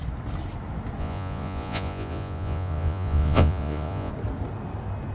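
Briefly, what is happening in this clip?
Spin-on oil filter being unscrewed by a gloved hand and taken off under the car: steady handling noise with a few sharp clicks and knocks.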